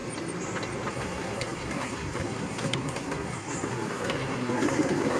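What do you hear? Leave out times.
Electric Polaris utility vehicle with a 72-volt AC motor driving over dirt: rolling, rattling chassis noise that slowly grows louder.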